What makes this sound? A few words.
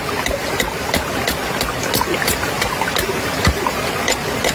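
stream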